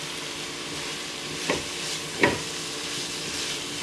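Onions, garlic and spice paste sizzling in oil in a nonstick wok as a silicone spatula stirs them, the masala fried through. Two sharp knocks about two seconds in, the second the louder, and a lighter one near the end.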